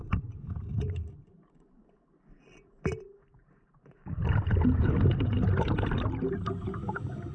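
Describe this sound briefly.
Scuba diver's exhaled bubbles heard underwater.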